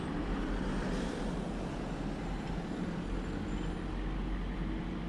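Steady road traffic on a city street: the hum of engines and tyres from passing cars and vans, with a low rumble throughout and a brief hiss about a second in.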